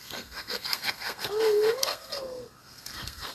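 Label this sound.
animal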